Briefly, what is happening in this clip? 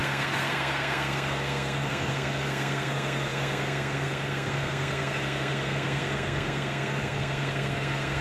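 DAF fire engine's diesel running steadily at a constant pitch, driving its high-pressure pump, with the hiss of a hose jet spraying water.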